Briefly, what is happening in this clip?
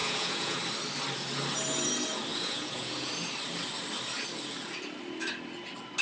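Electric angle grinder switched on and off.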